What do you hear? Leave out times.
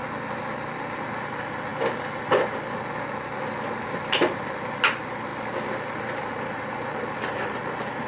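Handheld gas torch on a yellow fuel cylinder burning with a steady roar while a glass rod is heated in its flame.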